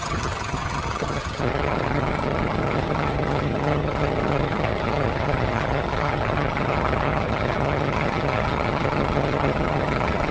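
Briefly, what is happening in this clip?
Sonalika Worldtrac 60 RX tractor's diesel engine running steadily as the tractor is driven slowly.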